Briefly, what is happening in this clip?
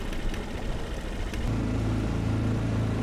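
Small outboard motor on an inflatable dinghy running steadily under way on the river.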